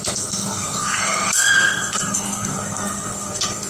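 Whole spices sizzling in hot oil in a kadhai as a cinnamon stick is broken and dropped in. Over the steady sizzle come a few sharp cracks, the loudest about one and a half seconds in.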